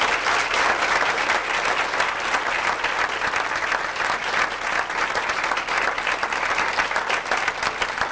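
Audience applauding: dense, steady clapping from many hands that thins out near the end.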